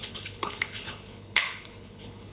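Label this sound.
kitchen utensils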